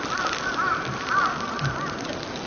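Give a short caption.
Birds calling in quick runs of short, honking notes, coming and going in several spells.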